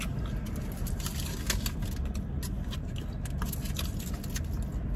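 Aluminium foil wrapper around a burger being unfolded by hand, with scattered light crinkles and rustles.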